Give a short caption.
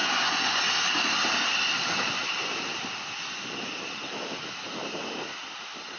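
JR East Joban Line electric train passing at speed.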